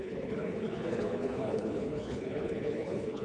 During the 3rd part of the orthodox celebration, the Liturgy of the Faithful. The church is absolutely completely full ! People are moving everywhere, entering, going out, lighting candles, discussing, phoning, singing, pushing me, and praying. The orthodox mass in Armenia is a strong experience !
Gyumri, Armenia, September 2018